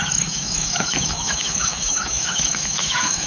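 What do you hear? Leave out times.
Night crickets and other insects chirping steadily in a high, pulsing chorus, with scattered lower chirps and a few faint clicks.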